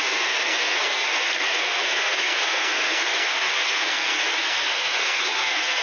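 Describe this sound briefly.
Rain falling steadily on wet concrete and puddles: an even hiss that keeps up without a break.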